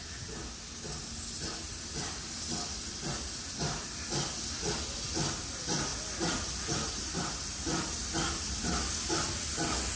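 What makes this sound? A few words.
steam locomotive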